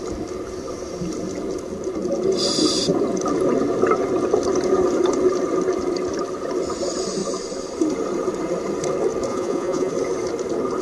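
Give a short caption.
Scuba diver breathing through a regulator underwater: short sharp hisses of inhaled air alternate with bubbly rumbles of exhaled air. About four breaths.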